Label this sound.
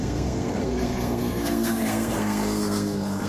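powerboat engine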